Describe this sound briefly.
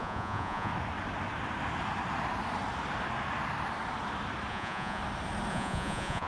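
Steady road traffic: cars and double-decker buses running past on busy roads. Two sudden brief dropouts break it where the footage cuts.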